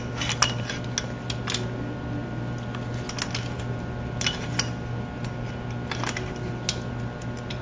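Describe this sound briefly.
Light, irregular metallic clicks and taps from an S&S Quickee adjustable pushrod being threaded and handled by gloved hands in a Harley Twin Cam engine.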